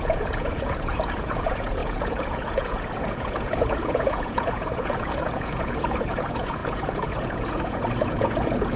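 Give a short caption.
Flowing river water heard through a camera microphone held underwater: a steady, muffled rush dotted with many small bubbling ticks.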